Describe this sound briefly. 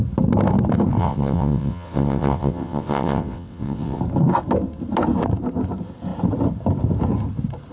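Handling noise from a handheld camera being carried while walking: irregular knocks, rubbing and rumble on the microphone, mixed with footsteps on concrete.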